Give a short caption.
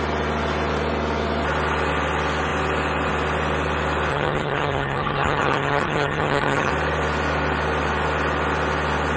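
Kubota L4701 tractor's four-cylinder diesel engine running steadily under load while skidding a log, heard up close from the tractor.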